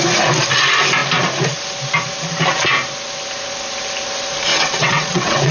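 Long-handled flat metal spatula scraping and stirring sliced onions frying in oil in a large aluminium pot, over a steady sizzle. The stirring comes in strokes, eases off a little past the middle, then picks up again near the end.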